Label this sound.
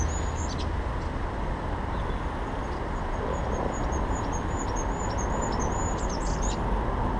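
songbird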